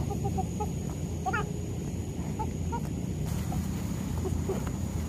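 Chickens clucking faintly in short, scattered calls, with one louder rising call about one and a half seconds in, over a steady high thin tone.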